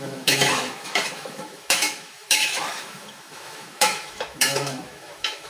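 A metal ladle stirring and scraping native chicken pieces frying in a stainless steel pot, with about eight scraping strokes over a steady sizzle. The chicken is frying in the fat and juice it has rendered, before any water goes in.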